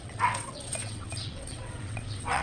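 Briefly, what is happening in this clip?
Small birds chirping again and again over a steady low hum.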